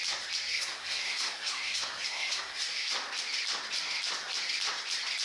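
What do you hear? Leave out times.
Speed rope doing double-unders: the rope whirring round and slapping the floor in a fast, even rhythm of sharp ticks that never breaks.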